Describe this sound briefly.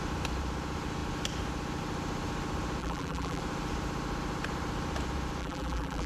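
Steady mechanical drone with several held tones, unchanging throughout, with a few faint clicks.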